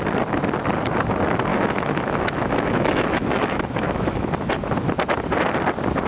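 Storm wind from Hurricane Sandy buffeting the microphone: a loud, continuous rushing noise with frequent sharp crackles.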